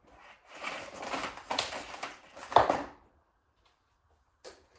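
Canister vacuum cleaner's power cord rewinding into the body: a rattling whirr for about two and a half seconds, ending in a sharp knock as the plug reaches the housing. Two soft knocks follow near the end.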